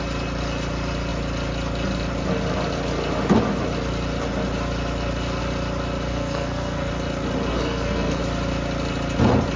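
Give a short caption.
The small gas engine of a DR K28 Pro flywheel log splitter runs steadily, with a few sharp cracks and knocks as hardwood is split and handled.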